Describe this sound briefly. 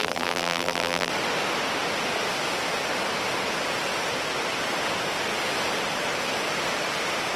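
Steady wash of ocean surf breaking, with no separate events standing out.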